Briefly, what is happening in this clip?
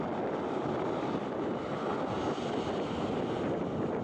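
Twin jet engines of an Airbus A320-family airliner running as it taxis onto the runway.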